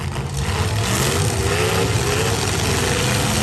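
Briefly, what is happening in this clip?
Several demolition derby pickup trucks' engines running loud and revving, the revs swelling and falling a few times.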